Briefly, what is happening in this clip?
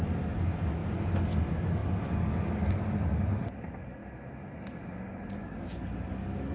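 Car engine and road noise heard from inside the cabin while driving slowly.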